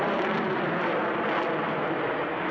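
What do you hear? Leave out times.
Twin-engine Sukhoi Flanker-family fighter jet flying a display.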